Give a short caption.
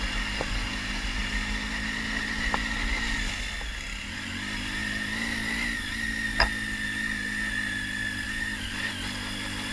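Triumph Tiger 800 XC's three-cylinder engine running at a steady, low speed.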